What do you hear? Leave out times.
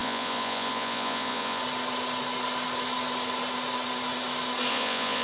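Table-mounted router switching on.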